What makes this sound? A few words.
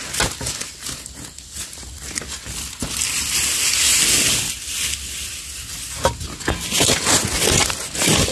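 chopping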